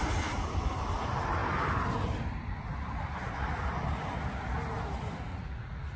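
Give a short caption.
An airliner's engines passing loud.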